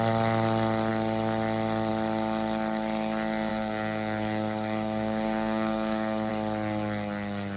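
Corvair air-cooled six-cylinder flight engine, converted from a Chevrolet Corvair car engine, running on a test stand and turning its propeller at a steady high speed. Engine speed eases off slightly near the end.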